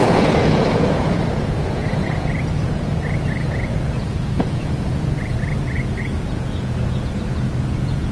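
A skater rolls past very close to the microphone: a loud rush of wheels on asphalt and wind that fades within about a second. After that, a steady low hum, and a bird calling three times in short runs of three or four quick chirps.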